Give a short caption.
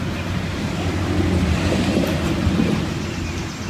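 A vehicle passing by.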